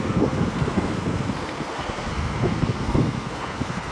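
Wind buffeting the microphone, uneven and gusty, over the wash of small waves breaking at the shoreline.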